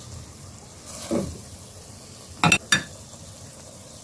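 Two sharp clicks about a quarter of a second apart, a little past halfway through, over a faint hiss and a soft rustle just before them.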